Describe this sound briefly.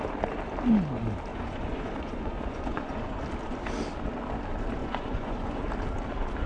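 Steady wind rush on the microphone and tyre noise from an e-bike rolling along a trail.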